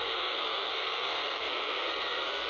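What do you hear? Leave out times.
RadioShack Pro-651 scanner tuned to 27.635 MHz AM on the 11-metre freeband, its speaker putting out steady static hiss with no signal on the channel.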